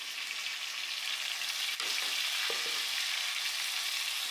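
Onion and tomato masala frying in hot ghee, the tomato puree just added: a steady sizzle with a spoon stirring and scraping the pan. A sharp knock comes about two seconds in, after which the sizzle is a little louder.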